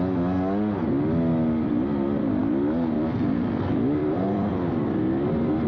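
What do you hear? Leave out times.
Dirt bike engines revving, the engine pitch rising and falling again and again as the throttle is worked on and off, at times with two sweeps overlapping.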